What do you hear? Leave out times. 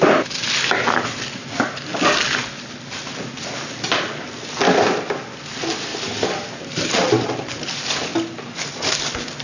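Irregular knocks, clatter and crunching of food preparation in a commercial kitchen, with some louder strikes scattered through.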